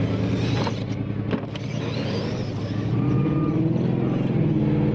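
Radio-controlled scale monster truck running on gravel, its drive making a steady drone that climbs in pitch after about three seconds. Two sharp knocks come about a second and one and a half seconds in.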